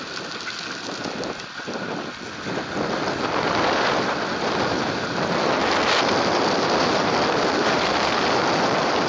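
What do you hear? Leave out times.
Wind rushing over the microphone of a camera mounted on a moving road bicycle.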